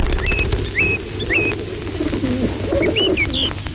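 Birds chirping: short, upturned chirps repeated about every half second over a faint background. A run of clicks fades out in the first half second.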